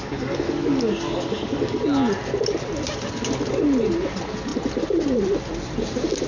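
A loft full of domestic pigeons cooing, many low rolling coos overlapping one after another. A sharp click comes right at the start.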